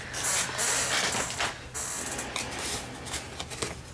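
Paper being torn and rustled as a sticker is ripped out of a sticker book, followed by a few light sharp ticks of paper handling.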